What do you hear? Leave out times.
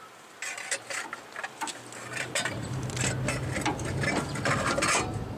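Clunks, knocks and metal-on-metal scraping as a replacement starter motor is worked into its mount on the bellhousing of a slant-six engine.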